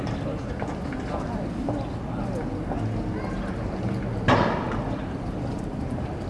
Knežev dvor, Kotor, Montenegro - Historic Kotor entrance
Pedestrians talking. A worker moves a noisy wagon.
Voix de piétons. Une personne déplace un chariot.